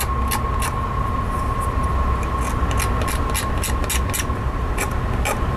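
Irregular short clicks and scrapes of a hand tool cleaning a mold seam off a small plastic model-kit part, over a steady thin tone and a low background rumble.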